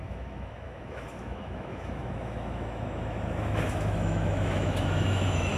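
Hybrid-electric city bus approaching and driving past close by, its running growing louder as it nears. From about five seconds in, a high whine slowly falls in pitch as it goes by.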